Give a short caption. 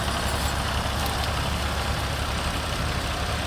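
Several tractor diesel engines running hard together, pulling a heavily loaded trolley stuck in mud.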